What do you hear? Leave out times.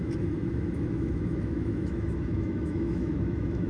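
Steady cabin noise of a Boeing 737-800 heard from inside the cabin: its CFM56-7B jet engines and the airflow make a constant low rumble, with a faint steady high whine above it.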